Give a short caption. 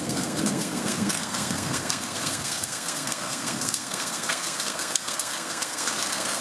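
Heavy rain from a hailstorm pouring down steadily.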